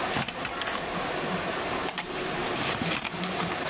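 A few sharp knocks and clacks as a lever-style chicken knife, hinged to a wooden block, chops through fried chicken and metal tongs handle the pieces on a steel tray, over a steady din of background noise.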